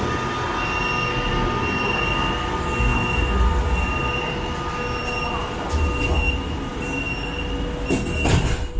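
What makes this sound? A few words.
subway train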